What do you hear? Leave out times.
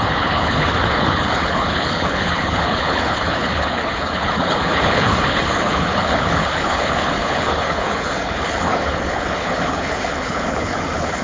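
Claas Crop Tiger 40 combine harvester running steadily under load as its maize header cuts and feeds in dry standing maize: a loud, even din of diesel engine and threshing machinery.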